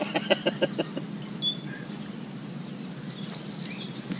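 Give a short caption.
Lakeside outdoor ambience: insects trilling steadily, with a few short bird chirps.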